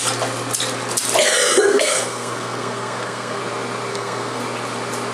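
Small hands splashing in bubbly bathwater, then a short throaty cough-like vocal sound about a second in, over a steady low hum.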